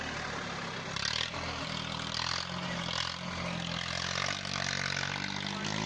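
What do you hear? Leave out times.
Swaraj 855 tractor's diesel engine running steadily.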